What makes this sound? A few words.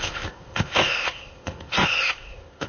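nail gun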